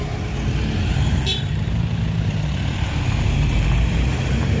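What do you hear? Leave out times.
Car engines working hard as they climb a steep hill.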